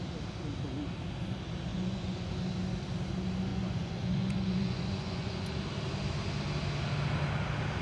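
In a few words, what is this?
jet engine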